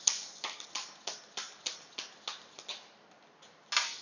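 Tarot cards being shuffled by hand: a steady run of sharp card clicks, about three a second, then a short rustle of cards a little past three and a half seconds in.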